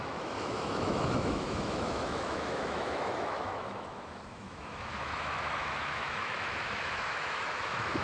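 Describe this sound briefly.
Surf breaking and washing on the beach, swelling and easing, with wind on the microphone.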